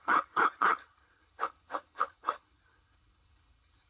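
Reed owl hooter blown in the barred owl's laughing series: four quick, loud, short hoots in the first second, then four softer ones, each note chopped off by timing the cupped hand over the call.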